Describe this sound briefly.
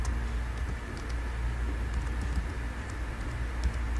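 Typing on a computer keyboard: light key clicks in irregular runs over a steady low hum.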